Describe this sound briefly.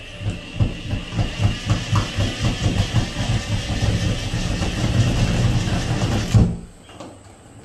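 Cordless drill driving a screw into a spring toggle in hollow drywall, running in rapid low pulses that grow louder as the toggle draws tight against the wall.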